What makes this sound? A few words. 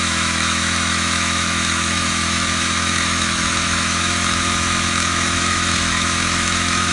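sprayer engine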